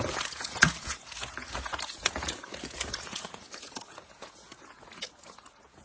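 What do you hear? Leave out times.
Horses drinking from a ball waterer, nosing the floating ball down into the water: irregular knocks and clunks of the ball in the drinker's opening, mixed with wet drinking sounds.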